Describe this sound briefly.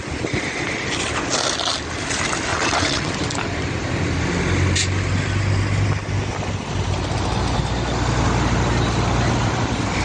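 Tractor engines running in a slow road convoy.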